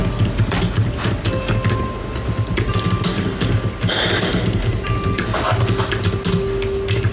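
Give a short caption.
Typing on a laptop keyboard.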